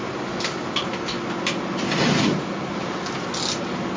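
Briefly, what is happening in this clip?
Hand work on a pipe in an opened ceiling: about six separate knocks and clunks, irregularly spaced, over a steady low hum.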